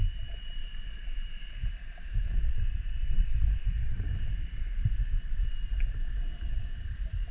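Underwater ambience picked up by an action camera in its waterproof housing: a muffled, uneven low rumble of water, with a faint steady high tone and a few small ticks.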